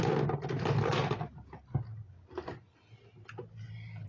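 Handling noise: a burst of rustling and knocking for the first second and a half, then scattered light clicks and taps.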